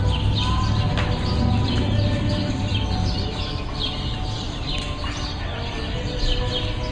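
Small birds chirping, a string of short quick falling chirps, over a steady low rumble.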